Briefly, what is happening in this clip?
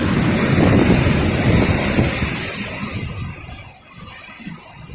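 Ocean surf breaking against shoreline rocks.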